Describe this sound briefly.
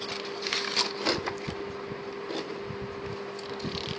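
Paper and card rustling and light clicks as a spiral-bound cardboard desk calendar is handled and its pages turned.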